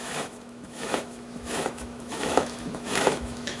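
Dull two-handled fleshing blade drawn down a salted whitetail deer hide over a wooden fleshing beam, making a series of short scraping strokes, nearly two a second. The blade is stripping the membrane off the flesh side of the hide so the pickle solution can penetrate.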